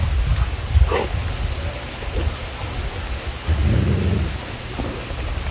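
Steady hiss of light rain with a low rumble, and two brief falling dog whines, one at the start and one about a second in.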